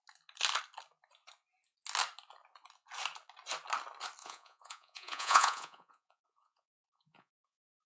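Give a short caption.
Trading-card pack wrapper being torn open and crinkled by hand.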